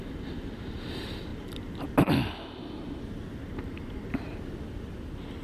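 Steady low rumble of street traffic. About two seconds in comes one short, sharp burst that falls in pitch: a person sneezing.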